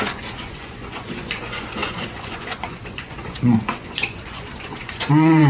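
Close-up chewing and mouth smacks of a person eating fried chicken, with a short "mm" about three and a half seconds in and a longer drawn-out "mmm" hum near the end that rises and then falls in pitch.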